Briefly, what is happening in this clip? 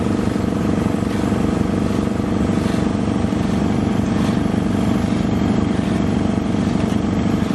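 An engine running steadily at constant speed, with a slow, regular throb in its low drone.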